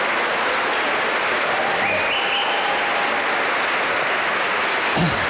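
Studio audience applauding steadily, a dense even clatter of many hands, with a few faint instrument or voice notes coming through near the end.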